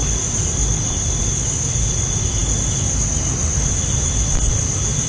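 Night insect chorus: a steady high-pitched trill, with a second, lower insect call pulsing on and off about once a second, over a low rumble. A short knock about four and a half seconds in.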